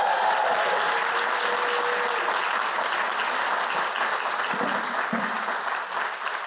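Audience applauding, a dense patter of many hands clapping, loudest at the start and easing a little toward the end.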